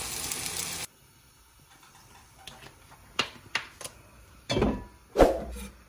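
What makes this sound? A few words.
knife chopping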